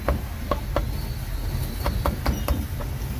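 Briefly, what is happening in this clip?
Meat cleaver chopping roast meat on a thick round wooden chopping board.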